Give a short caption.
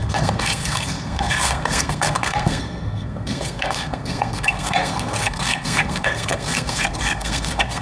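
A metal spoon briskly stirring chocolate cake batter in a stainless steel bowl, clinking and scraping against the bowl's sides in quick, uneven strokes.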